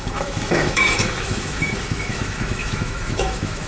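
Raw mutton pieces frying in hot oil and onion in a pressure cooker, a steady sizzle, while a metal spoon stirs them and clinks against the pot a few times, once about a second in and twice near the end.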